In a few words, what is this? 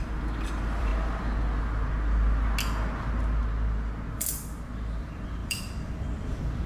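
metal chassis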